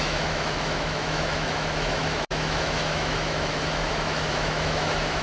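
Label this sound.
machine noise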